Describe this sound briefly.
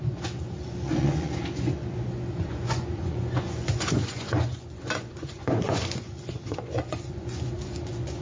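Dishes, pan lids and serving utensils clinking and clattering now and then as food is served onto a plate, over a steady low hum.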